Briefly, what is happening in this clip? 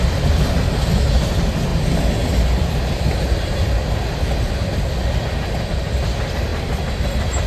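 Mixed manifest freight train rolling past at steady speed: a continuous low rumble from the wheels of its tank cars and covered hoppers on the rails.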